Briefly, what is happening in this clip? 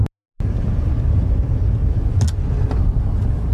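Steady road and engine rumble inside a moving car's cabin.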